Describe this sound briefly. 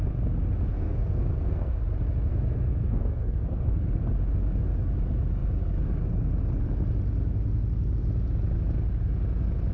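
Peugeot Métropolis three-wheeled scooter's single-cylinder engine running steadily at low speed, heard from the rider's seat as a constant low drone and rumble with road noise.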